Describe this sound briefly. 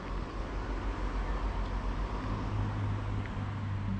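Street traffic: a car passes.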